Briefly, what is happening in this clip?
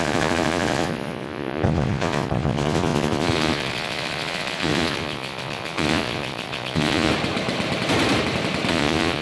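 Many machine guns firing full-auto at once along a firing line, a loud continuous din of overlapping fire.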